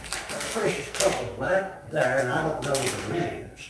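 A man speaking indistinctly in a low voice; the words are not made out.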